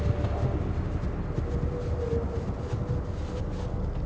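A steady low rumble with a faint, held higher tone above it.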